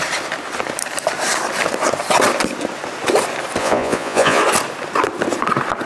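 Cardboard packaging being handled: a box's flaps and cardboard insert rustle and scrape as they are folded shut, with scattered light knocks and clicks. It stops abruptly near the end.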